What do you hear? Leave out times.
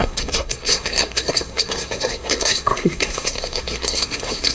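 Bactrian camels grazing, tearing off and chewing grass: a dense, irregular run of crisp crunching clicks.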